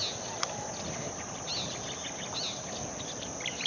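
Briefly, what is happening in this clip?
Rural outdoor ambience: a steady, high-pitched insect chorus.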